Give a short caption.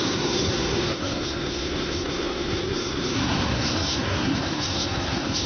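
Shoe-finishing machine's sanding wheel grinding down a built-up wedge heel on a leather dress shoe, a steady abrasive rasp over the machine's running hum.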